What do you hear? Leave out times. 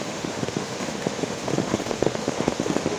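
Light rain falling: a steady patter of drops, with many small ticks as they strike nearby surfaces.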